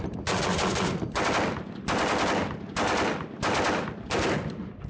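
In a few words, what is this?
machine gun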